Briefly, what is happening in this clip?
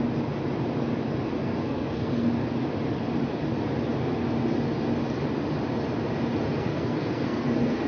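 N700A Shinkansen train departing from a station platform, its cars rolling past with a steady running noise and a low hum.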